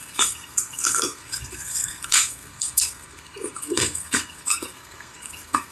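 Plastic bubble mailer crinkling and crackling as it is worked and pulled open by hand, with scattered sharp clicks and snaps, the loudest about two and a half seconds in and again at four seconds.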